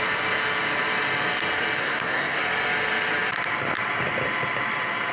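Steady machine whir with a faint hum, broken by a few sharp clicks in the middle.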